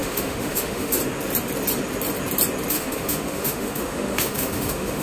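Bangles on the wrists lightly clinking, several faint irregular ticks a second, as floury hands shape a ball of dough.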